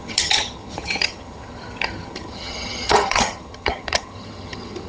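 A screwdriver picking and scraping cured polyurethane foam out of the adapter head of a foam applicator gun: scattered sharp clicks and scrapes of metal on metal and hardened foam, the loudest a few about three seconds in, with a brief scratchy stretch just before them.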